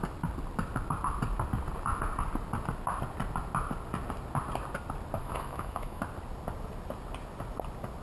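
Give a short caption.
Hoofbeats of a Missouri Fox Trotter filly gaiting on a paved road.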